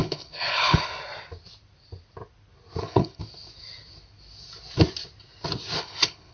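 A large book being handled and put back in place: several sharp knocks and bumps, with a sliding, rustling scrape about half a second in and again near the end.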